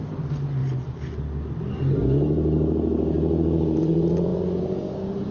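City street traffic: a car's engine running as it drives past, louder from about one and a half seconds in.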